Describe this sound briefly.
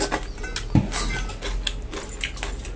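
Chewing, with scattered soft clicks and taps of fingers and food against steel bowls, as pakhala (water-soaked rice) and roasted dried fish are eaten by hand.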